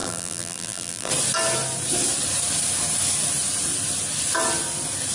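Steel ladle stirring and scraping thick masala in a stainless-steel kadai, over a steady sizzle of the paste frying in oil as it is cooked down until the oil separates. There are several metallic clinks and scrapes with a short ring, the sharpest about a second in.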